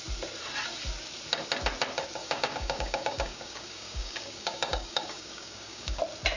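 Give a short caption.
Sliced onions and minced garlic sizzling in leftover fried-chicken grease in a metal pot.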